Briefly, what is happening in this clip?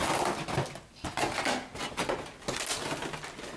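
Cardboard toy box being pulled open by hand: irregular scraping and rustling of cardboard, with several louder sharp rips and flaps.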